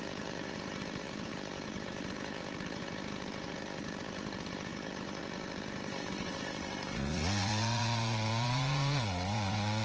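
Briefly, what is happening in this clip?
Two-stroke chainsaw cutting into an acacia trunk.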